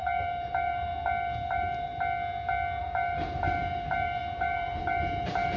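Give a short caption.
A level crossing warning bell rings in a steady repeating pattern. A two-car Kotoden 1250-series electric train comes up and passes.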